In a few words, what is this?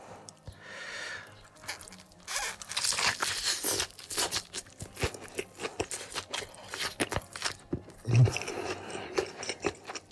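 chewing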